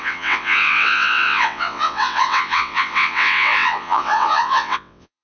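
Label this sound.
clucking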